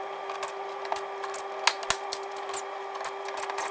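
Cordless tool undoing the Torx screws that hold a car's plastic undertray: a run of sharp, irregular metallic clicks and rattles over a steady hum.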